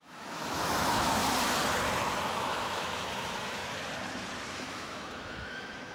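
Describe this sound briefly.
Emergency vehicle siren: a wail that glides up in pitch, holds.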